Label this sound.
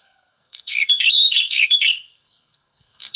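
songbird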